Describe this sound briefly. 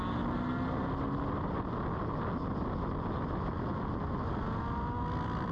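Dirt bike engines running at highway speed, revving up in repeated rising glides as they accelerate and shift, over a steady rush of wind.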